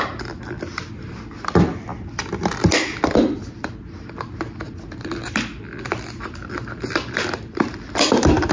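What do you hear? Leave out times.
Scissor points stabbing holes into a thin plastic soda bottle, with irregular sharp cracks as the plastic gives way and crinkling as the bottle is squeezed and turned.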